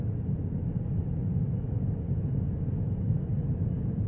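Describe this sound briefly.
Jet airliner engine noise heard from inside the cabin: a steady, even rumble with a faint high whine above it.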